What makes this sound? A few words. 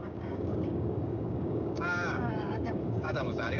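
car interior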